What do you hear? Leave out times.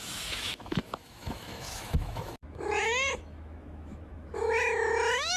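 Kitten meowing: three high-pitched mews.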